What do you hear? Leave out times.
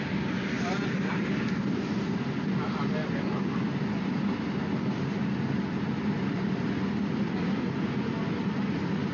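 A transit bus cruising at highway speed, heard from inside the passenger cabin: a steady low engine drone with road and tyre noise.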